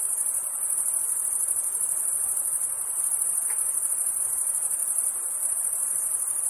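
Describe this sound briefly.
Chorus of crickets and other night insects singing in a dense, steady, high-pitched trill without a break.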